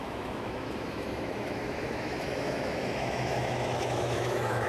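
Motor vehicle drawing closer on a city street: its engine and road noise grow steadily louder, and a low engine hum comes up strongly in the last two seconds.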